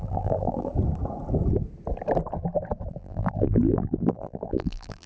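Water sloshing and gurgling around a camera held at or under the sea surface, heard muffled, with crackling clicks of bubbles from about one and a half seconds in.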